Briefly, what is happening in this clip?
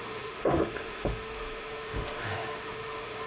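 Vinyl floor planks knocking and thumping as they are handled and set down onto the glued plywood floor.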